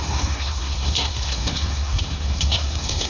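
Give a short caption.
Breaded potato cheese balls deep-frying in hot oil in a karahi: a steady sizzle with scattered crackles and pops.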